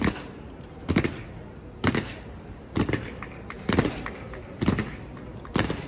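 Honor guard soldiers' boots stamping on stone paving in a slow ceremonial march: seven heavy, evenly spaced stamps, about one a second.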